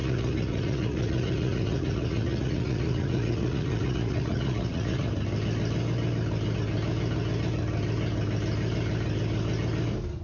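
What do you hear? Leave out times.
AMC 360 V8 in a 1976 Gremlin running steadily, with no exhaust system fitted beyond the downpipes.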